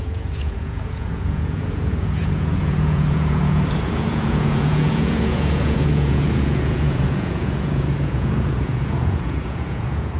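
A motor vehicle engine running close by, a steady low hum that grows louder from about a second in and eases off near the end.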